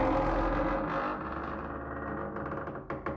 Wooden door squeak 2
Fieldrecording of a wooden bathroom door squeaking. Recorded using iPhone SE internal microphone
close, Door, open, Squeak, Wooden